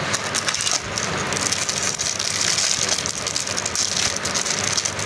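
Crinkling and tearing of a piston ring set's wrapping as it is opened by hand, a dense run of small crackles.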